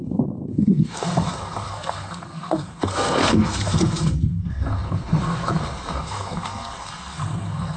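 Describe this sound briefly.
Water gurgling and splashing along a 1965 Sunfish sailboat's hull and rudder as it sails, with irregular slaps of small waves against the hull.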